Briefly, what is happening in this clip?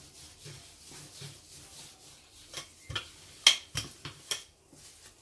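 Wooden rolling pin rolling out dough on a floured countertop: soft rubbing strokes and light taps.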